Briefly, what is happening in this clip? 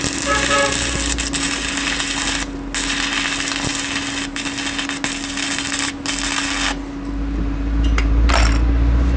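Stick arc welding on a steel rail.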